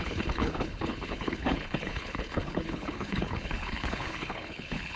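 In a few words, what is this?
mountain bike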